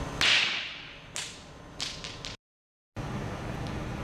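A thrown rock strikes a clear acrylic basketball backboard once with a sharp crack that rings and echoes off for about a second, with no sound of shattering: the acrylic takes the hit and is left only lightly scratched. A few lighter clicks follow.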